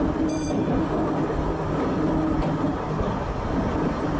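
Volk's Electric Railway car running along the track: a steady rumble of wheels on rail with the electric car's hum, and a brief high-pitched squeal about half a second in.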